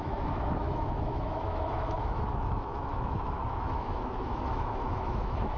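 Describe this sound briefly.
Wind buffeting the microphone and tyre noise from a Himiway electric bike riding along a paved road. Over the rumble runs the hub motor's whine, which rises and falls in pitch as the speed changes.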